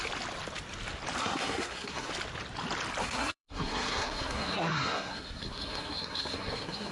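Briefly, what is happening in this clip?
Water splashing as a bream is slipped back into the river by hand at the water's edge, a few separate splashes over a steady rush of wind and small waves lapping the bank.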